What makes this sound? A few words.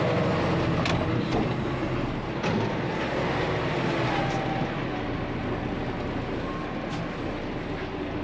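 tractor engine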